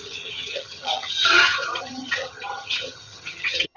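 Thin slices of raw banana deep-frying in hot oil in a wok: a steady sizzle of bubbling oil.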